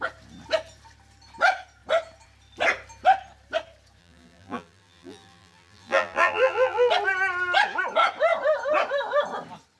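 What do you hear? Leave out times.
Street dogs barking in short, sharp barks.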